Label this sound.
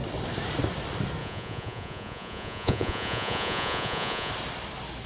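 firework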